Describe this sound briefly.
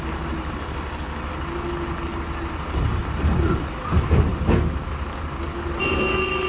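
Diesel engines of backhoe loaders and a heavy tipper truck running together.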